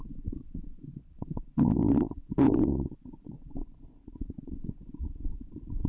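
Stomach and intestines gurgling, a steady run of small squelches with two louder, longer gurgles about one and a half and two and a half seconds in. The bowels are very active after a lot of probiotic lactic-acid drink. Two sharp knocks come near the end.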